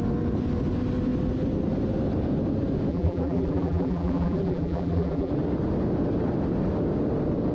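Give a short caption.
Sport motorcycle engine running at a steady cruising pitch under heavy wind and road noise.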